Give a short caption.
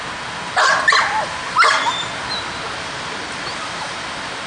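A dog barking in sharp single barks.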